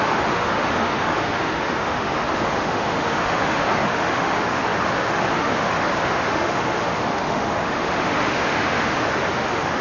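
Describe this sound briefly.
Wind blowing across a grass field.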